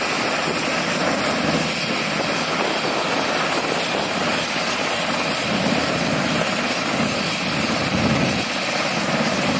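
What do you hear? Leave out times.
UH-60 Black Hawk helicopters running: the steady noise of main rotors and twin turboshaft engines as one hovers low and sets down while another sits with its rotors turning.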